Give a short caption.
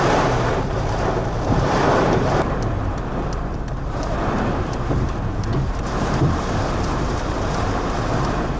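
Hurricane wind and heavy rain beating on a moving car, heard from inside the cabin, with the car's engine and road noise underneath. The rush swells and fades in gusts, with a few sharp knocks on the body.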